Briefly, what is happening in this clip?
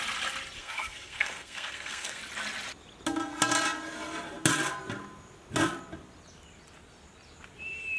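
Water poured from a steel pot into a large metal cooking pot.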